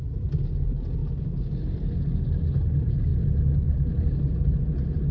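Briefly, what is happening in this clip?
Car being driven: a steady low engine and road-noise rumble.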